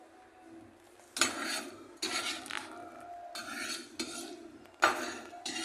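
Metal scoop scraping diced fruit out of a stainless steel tray: about half a dozen short scrapes and clatters starting about one and a half seconds in.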